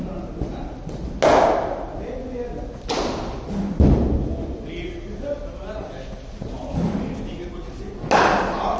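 Sharp knocks of a hard cricket ball against bat, matting pitch and surroundings during net practice, four in all, the loudest about halfway, each echoing in the large indoor hall.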